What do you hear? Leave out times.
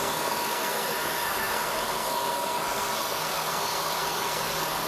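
CNC Bridgeport milling machine's spindle spinning up.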